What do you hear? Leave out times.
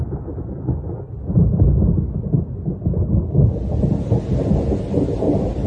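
Thunder rumbling in rolls.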